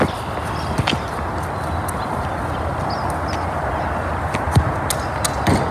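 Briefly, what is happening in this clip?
Soccer ball being kicked across grass: a few scattered thuds and knocks.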